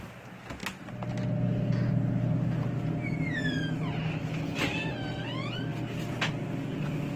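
A door latch clicks about half a second in, then a steady low hum from a Coca-Cola vending machine's refrigeration unit. Squeaky rising and falling glides come through in the middle, with a few more clicks.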